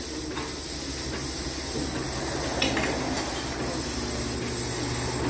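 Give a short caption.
Tyre-changing work at a tyre changer.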